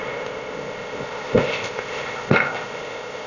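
Two short, sharp knocks about a second apart over a steady faint hiss.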